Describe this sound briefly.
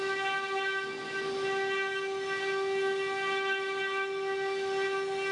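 Twelve-spindle woodworking CNC router running, its spindles giving a steady whine as they carve relief designs into a wood board.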